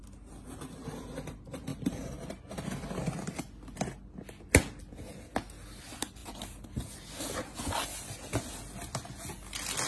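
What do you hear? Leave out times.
A cardboard shipping box being unpacked by hand: irregular tearing, rustling and crinkling of cardboard and plastic packaging, with a few sharp knocks.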